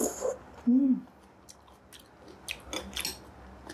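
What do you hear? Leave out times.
Close-miked mukbang eating of soupy instant noodles: repeated slurps and chewing, with sharp clicks of the spoon and fork on the glass bowl.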